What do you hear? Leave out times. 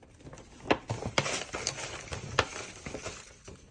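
Small wooden number cubes clicking and clattering together as they are shaken and mixed by hand, with a few sharper knocks.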